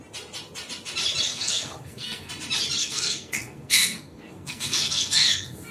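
Pet parrots squawking: a run of harsh, screechy calls coming in clusters, the loudest one about four seconds in.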